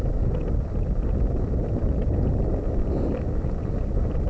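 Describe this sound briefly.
Wind buffeting the microphone of a camera riding up a hill road, a dense low rumble with scattered small clicks.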